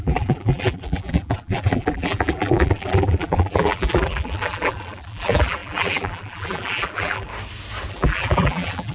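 A stiff cardboard sheet from a calendar's packaging being handled, flexed and turned over by hand: a dense run of taps, scrapes and crinkles.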